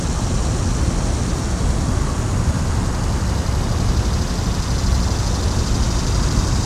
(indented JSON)
{
  "title": "Mt Royal Station, Cathedral St, Baltimore, MD, USA - Cicadas",
  "date": "2019-09-03 14:20:00",
  "description": "Cicadas that could not be seen, but heard. captured with Zoom H4N recorder.",
  "latitude": "39.31",
  "longitude": "-76.62",
  "altitude": "31",
  "timezone": "America/New_York"
}